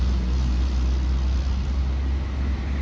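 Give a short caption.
Fire engine driving past on the road.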